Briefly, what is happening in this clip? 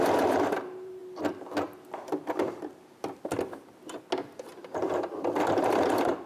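Electric sewing machine stitching in runs that stop and start.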